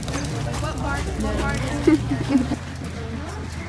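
Horses' hoofbeats on indoor arena footing, with indistinct voices and a low steady hum under them.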